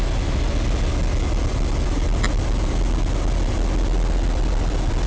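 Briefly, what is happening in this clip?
Eurofox light aircraft cockpit noise with the engine throttled back to idle in a descent: a steady low drone of engine, propeller and airflow, heard through the headset intercom.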